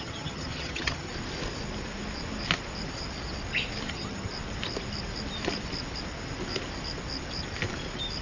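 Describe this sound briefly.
Insects chirping in a steady, evenly pulsed rhythm with a thin, high, steady tone, over a constant hiss. Short chirps and ticks are scattered throughout.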